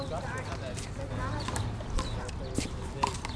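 A rubber handball bouncing on the concrete court, a handful of sharp, irregularly spaced knocks, with voices talking in the background.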